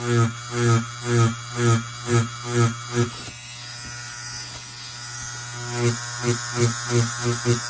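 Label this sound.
tattoo machine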